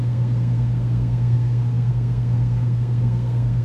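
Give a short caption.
Steady low hum with a faint even hiss underneath, unchanging throughout; no marker strokes stand out.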